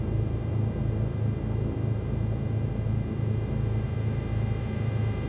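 Cessna 310Q's twin engines idling steadily, a low even throb with no change in speed.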